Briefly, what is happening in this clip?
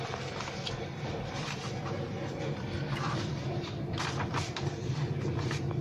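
Paper instruction sheet of a plastic model kit rustling and crackling as it is unfolded and pressed flat by hand.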